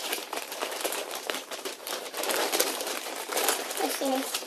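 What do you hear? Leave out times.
Wrapping paper crinkling and rustling continuously as it is folded and pressed around books by hand.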